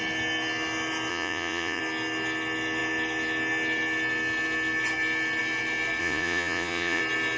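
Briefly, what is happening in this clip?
A small electric motor runs steadily with a constant whine and hiss, holding the same pitch and level throughout.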